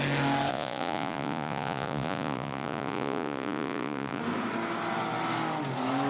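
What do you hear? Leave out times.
Superstock race cars' V8 engines running together on a dirt oval, several overlapping engine notes rising and falling as the cars accelerate down the straights and back off into the turns.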